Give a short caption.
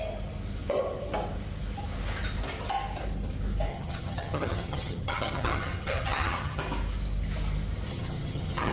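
Hand-washing dishes at a sink: ceramic plates and bowls clinking and clattering against each other and a stainless steel basin, over and over, with tap water running into a bowl.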